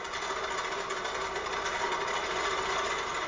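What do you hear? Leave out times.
Animal-driven treadmill running: a steady mechanical whir with a fast, even ticking texture.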